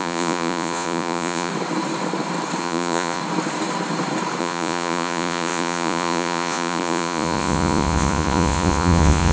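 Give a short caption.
Steady outdoor hiss with a faint hum.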